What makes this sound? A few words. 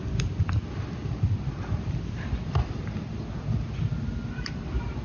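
phone connector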